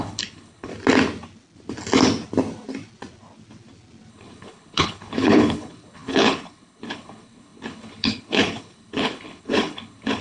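Close-miked eating: crunchy bites of a raw vegetable and open-mouthed chewing, heard as a string of short wet smacks that come quicker, about twice a second, near the end.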